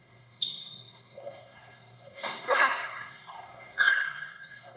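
Several dogs barking and yipping in short separate calls, the loudest about two and a half seconds and four seconds in.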